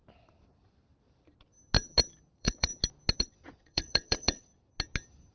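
Hand hammer striking a small steel chisel held against a stone block: about a dozen sharp, ringing metal-on-metal taps in quick pairs and triples, starting about two seconds in. The chisel is chipping leftover stone out of the corners of a cavity being prepared for a mortar patch.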